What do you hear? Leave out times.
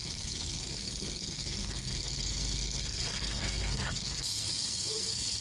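Rattlesnake rattling its tail: a loud, steady, high-pitched buzz from the horny rings of the rattle knocking together.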